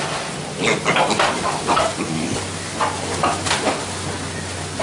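Short, irregular scrapes and knocks from hands working in a pig feed trough, coming in small clusters a second or so apart.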